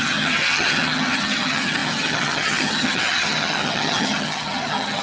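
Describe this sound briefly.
Claas Jaguar 970 forage harvester at work chopping maize, with a tractor running alongside: a steady mix of engine drone and the rushing noise of the machinery.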